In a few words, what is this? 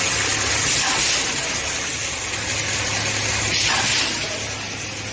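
sewing machine line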